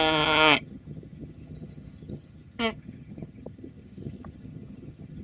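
Water buffalo giving one steady, pitched call lasting about a second and a half, followed by the soft crunching and tearing of it grazing on dry grass.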